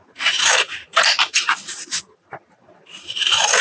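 Scissors snipping through paper in a few short runs of quick cuts, the longest and loudest run near the end.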